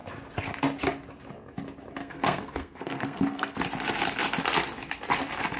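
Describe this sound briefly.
Crinkling and rustling of a holographic foil blind-box bag being handled.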